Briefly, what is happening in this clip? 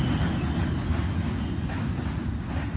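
New York City subway train running across the Manhattan Bridge's steel span close by.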